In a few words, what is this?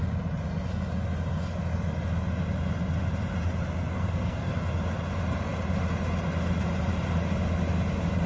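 combine harvester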